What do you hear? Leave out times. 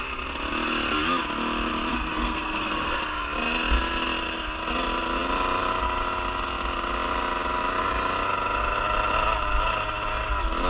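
Dirt bike engine under way.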